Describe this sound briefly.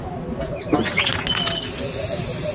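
Aerosol spray paint can hissing as paint is sprayed onto a metal folding chair.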